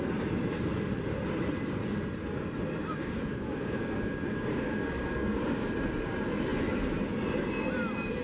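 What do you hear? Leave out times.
Double-stack intermodal container cars of a freight train rolling past at speed: a loud, steady rumble and clatter of steel wheels on rail, with a thin steady squeal above it.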